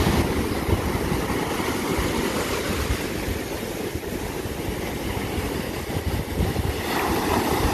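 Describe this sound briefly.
Ocean surf breaking and washing up a sandy beach, with wind rumbling on the microphone.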